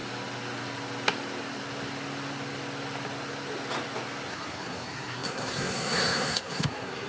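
Wooden blocks knocked down onto a wooden tabletop twice. Then a handheld drill whines as it bores into a wooden block for about a second, followed by a sharp knock near the end.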